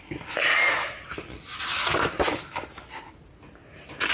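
Pages of a hardcover comic book being turned by hand: a paper swish about half a second in, then fainter rustles, and a short one near the end.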